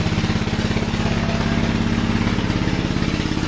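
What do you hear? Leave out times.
Sawmill machinery running steadily: a continuous motor drone with a strong low hum and a hiss above it, the pitch drifting slightly but never stopping.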